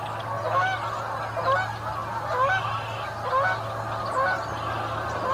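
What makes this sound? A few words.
bird flock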